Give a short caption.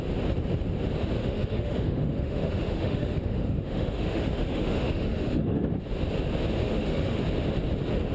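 Wind rushing over the camera microphone on a fast downhill ride, a loud, steady rumbling noise heavy in the low end, with a few brief dips.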